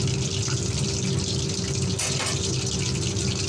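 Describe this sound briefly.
Batter-coated chicken pieces deep-frying in hot oil in a kadai, a steady sizzling and bubbling over a low hum.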